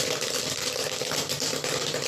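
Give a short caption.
Corn popping in a motor-stirred popcorn machine kettle.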